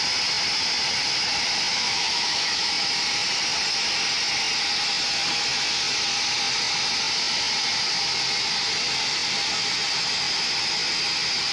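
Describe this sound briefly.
Sawmill band saw ripping a mahogany timber lengthwise: a steady, high-pitched whine that holds unbroken through the cut.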